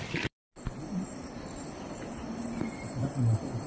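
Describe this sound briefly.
Forest insects trilling steadily at a high pitch.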